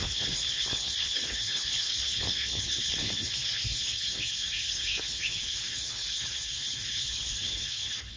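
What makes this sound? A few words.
insects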